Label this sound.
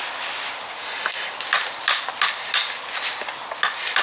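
knife on wood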